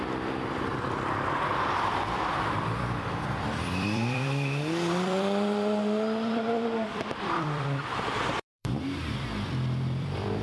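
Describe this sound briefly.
Several performance cars in turn accelerating hard away, engines revving up through the gears, the pitch climbing and dropping again with each gear change.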